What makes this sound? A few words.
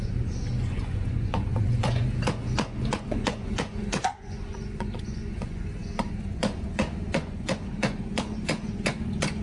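knife chopping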